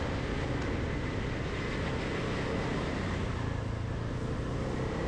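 Motorcycle engine running steadily while riding, under a continuous rush of road and wind noise.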